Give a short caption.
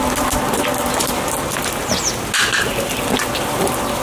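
Steady rain falling.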